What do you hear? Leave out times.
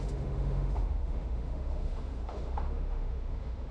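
1988 Mitsubishi Pajero's intercooled turbo-diesel engine running with a steady low rumble as the vehicle moves off slowly.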